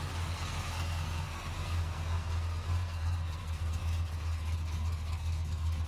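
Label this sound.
car engine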